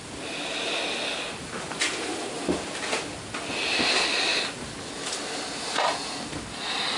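Close, hissing breaths through the nose about every three seconds, each lasting about a second, with a few sharp clicks of the camera being handled between them; the loudest click comes about five and a half seconds in.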